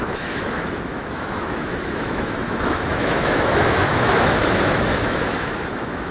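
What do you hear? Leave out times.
Air rushing over the microphone of a small onboard keychain camera on a Mijet slope-soaring glider in flight: loud, steady wind noise that swells and eases several times, with no motor.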